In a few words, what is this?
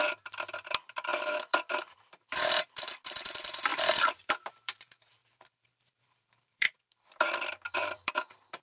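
sewing machine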